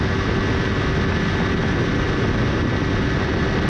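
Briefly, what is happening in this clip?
Yamaha R3's parallel-twin engine with a LeoVince LV10 exhaust, held at high rpm near top speed, around 110 mph, under heavy wind rush on the microphone.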